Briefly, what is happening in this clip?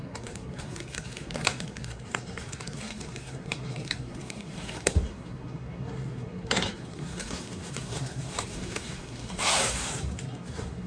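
Wrapping on a rolled diamond painting canvas crinkling and tearing as it is unwrapped by hand, with scattered small clicks and a few louder rustles.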